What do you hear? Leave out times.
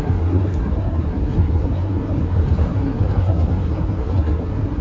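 Steady low rumble of road and engine noise heard from inside a minivan driving along a highway.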